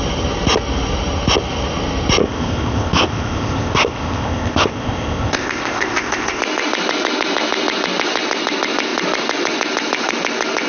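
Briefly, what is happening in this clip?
Handheld Drader-style plastic extrusion welder working along a seam, over a steady faint hiss.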